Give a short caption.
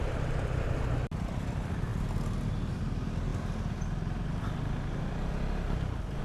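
Motorcycle engine running steadily while riding, with road and wind noise.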